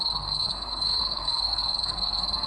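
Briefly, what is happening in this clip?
A dense chorus of farmed crickets chirping together in their rearing boxes: a steady, high, rapidly pulsing trill with no pauses.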